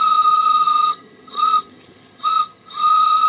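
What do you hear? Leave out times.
A single steady high whistle tone sounded in a string of long and short blasts, like a signal pattern.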